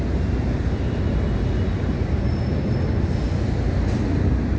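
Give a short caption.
Wind buffeting the microphone: a steady, fluctuating low rumble.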